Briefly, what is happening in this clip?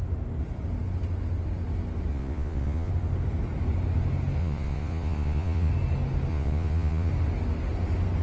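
MPI MP36PH-3C diesel locomotives of a FrontRunner commuter train running while stopped, a steady low rumble.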